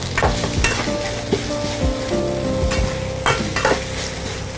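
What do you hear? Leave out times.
Rice being stir-fried in a stainless steel wok: oil sizzling steadily while a metal spatula scrapes and clicks against the pan at an uneven pace.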